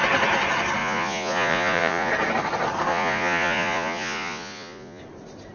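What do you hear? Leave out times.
Small handheld butane torch flame hissing steadily as it is swept over freshly poured epoxy resin to pop surface bubbles.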